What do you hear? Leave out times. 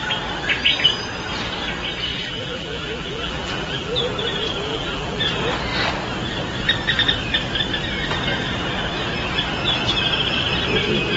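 Tropical forest ambience with many birds calling.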